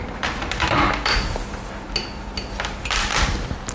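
Several light clicks and knocks, with a couple of faint short high tones: power and USB cables and plugs being handled on a desk while a power plug is connected.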